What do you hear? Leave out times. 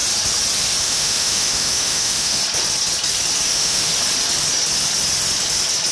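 Small single-cylinder GX160-type stationary engine, converted to full CDI ignition, running steadily and loudly.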